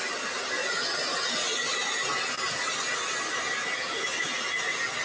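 Steady background hiss with a faint high-pitched whine, and a few faint soft noises about four to five seconds in.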